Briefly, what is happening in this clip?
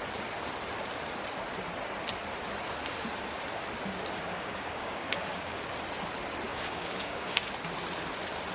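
Creek water flowing steadily.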